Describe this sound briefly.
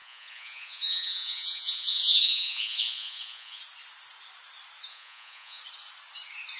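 Birds singing in scattered bursts of chirps and trills.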